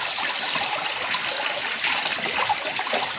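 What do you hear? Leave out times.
Water running steadily from a pipe into a basin of water, a continuous trickle and splash.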